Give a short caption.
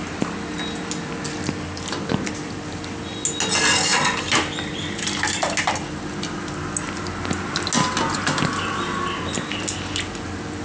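A metal spoon clinking and scraping against a steel pan and bowl as wet blanched spinach is scooped out of hot water and dropped into a bowl of ice water, with splashes and drips.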